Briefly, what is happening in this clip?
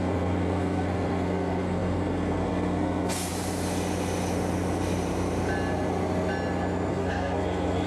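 NJ Transit passenger train of Comet coaches behind GP40PH-2 diesel locomotive 4111 moving along a station platform, with a steady low hum under the rolling noise.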